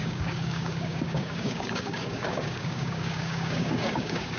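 Boat's outboard motor idling with a steady low hum, under a wash of wind and water noise.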